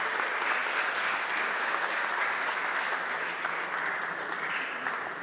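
Audience applauding: dense clapping that gradually dies away over the last two seconds or so.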